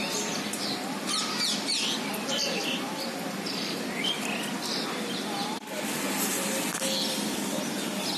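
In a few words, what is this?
bird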